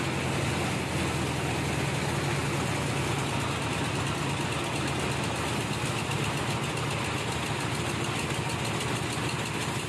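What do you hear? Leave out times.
Band sawmill running steadily, a loud machine drone with a low hum.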